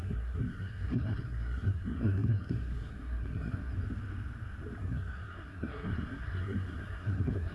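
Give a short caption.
Wind buffeting the microphone in uneven gusts over a steady rush of water from a boat moving through choppy waves.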